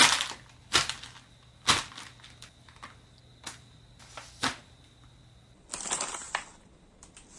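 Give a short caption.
Clear plastic bags holding model-kit sprues and decal sheets crinkling as they are handled, in irregular bursts with short pauses between.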